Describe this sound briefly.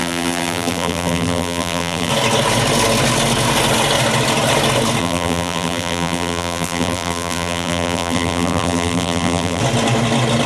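1970 Pontiac GTO's 455 V8 running at idle and low speed, a steady engine note with no hard revving.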